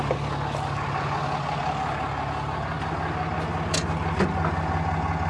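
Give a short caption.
Pickup truck engine idling steadily.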